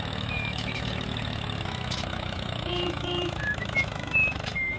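Tractor diesel engine running steadily with an even, fast knocking rumble, a few short high chirps sounding over it.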